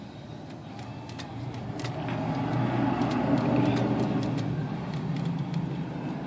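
A vehicle passing, its low engine rumble swelling for a few seconds and fading again, with scattered light clicks of small metal typewriter parts being handled.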